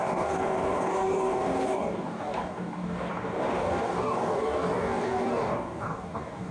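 Mechanical CNC turret punch press running with its flywheel spinning: a steady machine hum with a whine that swells twice, and a couple of sharp clicks about one and a half seconds in.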